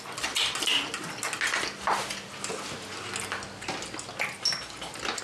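Light, scattered clicks and clinks of dishes and cutlery as people eat at a table.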